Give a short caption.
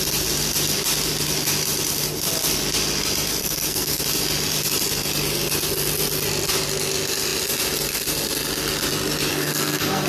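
Stick (shielded metal arc) welding on mild steel pipe: the electrode arc crackles and sizzles steadily.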